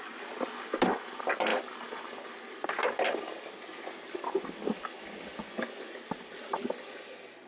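Water running steadily from a bathroom tap into the sink, with a few light knocks and clatters of things handled on the counter; the water stops about 7.5 seconds in.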